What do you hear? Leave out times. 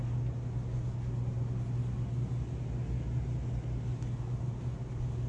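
Steady low machine hum, unchanging in pitch and level, with a few faint light ticks over it.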